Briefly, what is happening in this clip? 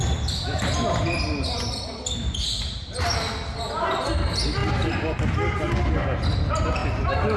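A basketball bouncing on a wooden court during play, with players and coaches calling out, all echoing in a large gym.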